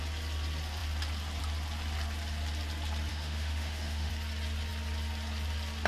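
Potatoes frying in oil in a pan over a wood fire, a steady sizzling hiss, with a steady low hum underneath and one sharp click near the end.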